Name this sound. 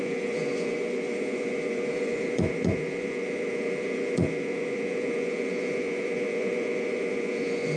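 machine hum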